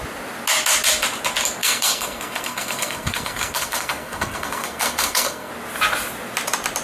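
Typing on a MakThing K77 mechanical keyboard with red linear switches: runs of quick key clacks, a brief pause about five and a half seconds in, then a faster run near the end.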